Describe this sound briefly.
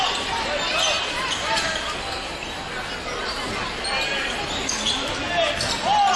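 A basketball being dribbled on a hardwood gym floor amid the chatter and shouts of a gym crowd during live play.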